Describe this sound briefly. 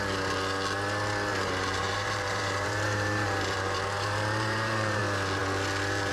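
Small gasoline mini tiller's engine running under load as its tines churn weedy soil.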